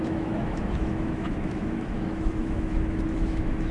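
Jet airliner engines rumbling low, with one steady droning tone over the rumble that grows slightly louder in the second half.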